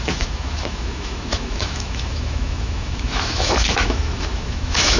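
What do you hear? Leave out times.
A cat playing with a dangled strip toy on carpet: scattered light rustles, scuffs and taps from the toy and its paws.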